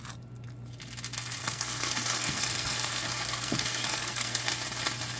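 Enamelled cast iron pan of polenta and squash sizzling with a steady hiss that starts about a second in, as a spoon stirs and mashes through it.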